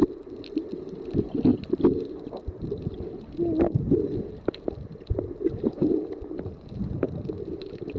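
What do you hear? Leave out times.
Muffled underwater noise picked up by a camera just below the surface.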